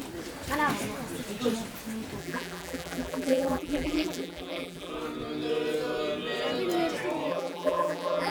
Erdene Zuu, Harhorin, Mongolië - Monks chanting at old temple in Korokum
Monks chanting at old temple in Korokum